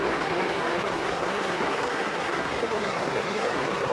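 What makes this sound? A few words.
stream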